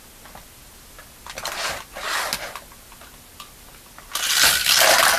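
Plastic toy train set being handled: soft rustling and clattering of plastic pieces, with a louder rustle near the end.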